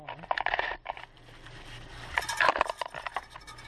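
Irregular clicking and scraping of hands and a tool working a waste-pipe fitting under an RV, loosening the holding-tank drain valve connection. It comes in two short spells, one at the start and one just before the end.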